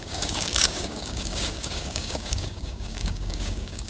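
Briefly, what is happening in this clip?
Tent rain-fly fabric crinkling and crackling as hands work it and fasten its Velcro tabs around the fly rods.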